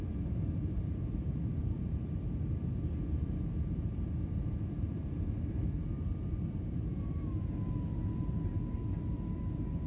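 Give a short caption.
Boeing 737-400's CFM56 jet engines running with a steady, dense rumble.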